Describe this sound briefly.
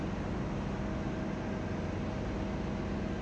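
Steady machinery noise of a ship's engine room, with a faint steady hum and whine running through it.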